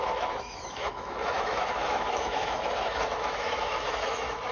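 Electric motor and geared drivetrain of a small RC Toyota pickup crawler running steadily as it drives through a shallow rocky creek, its tyres churning water and gravel. The sound stops near the end.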